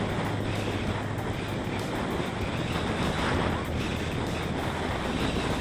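Steady rush of wind over the microphone of a camera riding on a Parrot Disco fixed-wing drone, gliding with its motor off at about 60 km/h.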